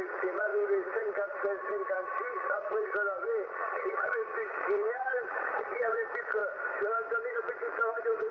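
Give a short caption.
Yaesu FT-450 transceiver receiving on the CB band in upper sideband.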